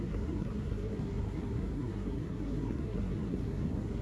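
Bus engine running steadily, a low hum with a few steady tones, heard from inside the passenger cabin.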